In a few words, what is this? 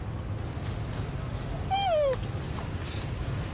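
animal call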